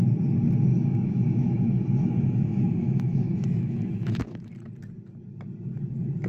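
Wooden toy train rolling along wooden track, a steady low rumble that stops with a sharp click about four and a half seconds in, followed by a few faint knocks.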